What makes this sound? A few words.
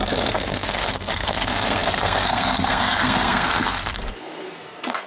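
crushed pasta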